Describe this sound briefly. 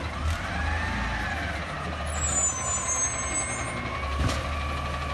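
Natural-gas Peterbilt 320 garbage truck's engine revving up and falling back several times.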